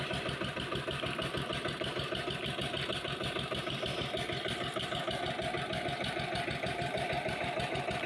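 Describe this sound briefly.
An engine runs steadily throughout with an even, rapid pulsing beat.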